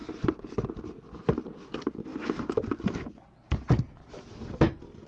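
Handling noise from the camera being picked up and moved: dense rustling and scraping with small clicks, then sharp knocks about three and a half and four and a half seconds in as it is set in place.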